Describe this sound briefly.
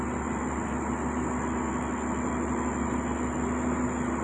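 Heavy road-construction machinery running steadily.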